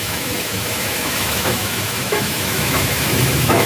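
Food sizzling in a steel pot on a gas stove, a steady hiss, with a few light knocks of a wooden spoon stirring against the pot; the last knock, near the end, is the loudest.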